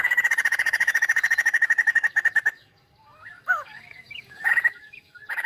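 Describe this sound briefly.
Caged white-crested laughingthrush calling.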